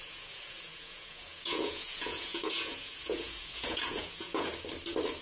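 Steel slotted spoon stirring and scraping a thick onion-tomato biryani masala frying in a metal pot, over a steady sizzle. Quick scraping strokes of the spoon against the pot start a little under one and a half seconds in and repeat about three times a second.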